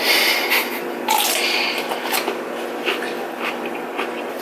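Close-up eating sounds: two crunchy bites in the first two seconds, then quieter chewing with small wet mouth clicks.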